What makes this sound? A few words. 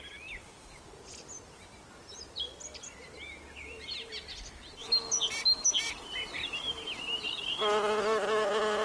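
bee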